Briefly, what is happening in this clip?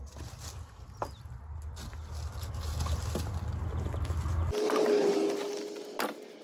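Small spade scraping and digging through broken bricks and dirt, with scattered sharp knocks of brick on brick and spade.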